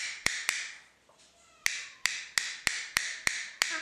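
A regular series of sharp snapping clicks, about three a second, with a pause of about a second early on.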